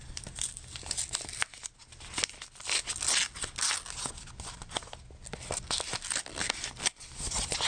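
Paper envelope being torn open and crinkled by hand: irregular rustling and sharp crackles of paper, with a longer tearing rustle about three seconds in.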